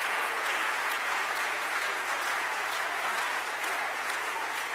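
Congregation applauding: many hands clapping in a dense patter that slowly dies down.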